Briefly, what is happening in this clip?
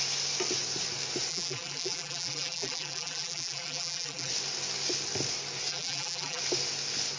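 Cauliflower rice with shredded chicken and chopped vegetables sizzling in a non-stick kadai while it is stir-fried with a spatula: a steady frying hiss with irregular light knocks and scrapes of the spatula against the pan.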